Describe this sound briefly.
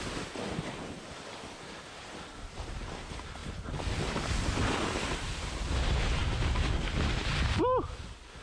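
Snowboard edge scraping and hissing over firm, frozen spring snow that has not softened after freeze-thaw, swelling and fading with each turn, with wind on the microphone.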